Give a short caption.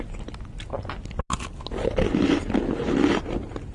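A person biting and chewing desserts close to the microphone: crisp crunches from red velvet sandwich cookies mixed with softer, moist chewing of cake, in irregular bursts with no talking.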